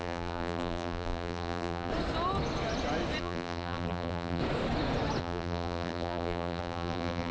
ambience of the galleria, tourists, a chirping bird i couldn locate, could be coming from a speaker
Milan, Italy